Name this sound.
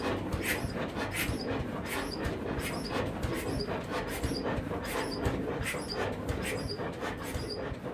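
stationary engine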